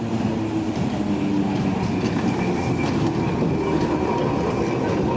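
Vintage electric tram running along its track, its wheels rumbling over the rails with faint clicks and a thin, steady high whine.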